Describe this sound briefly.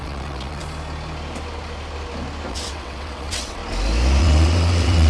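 Flatbed tow truck's engine running at a steady low idle.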